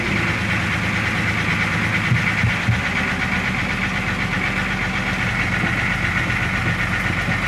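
Engine of a river excursion boat running with a steady low drone. A few light knocks come about two to two and a half seconds in.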